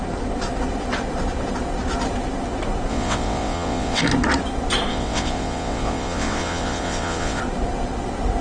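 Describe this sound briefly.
Pen scratching on a paper notepad in short strokes as a box, a label and a wavy line are drawn.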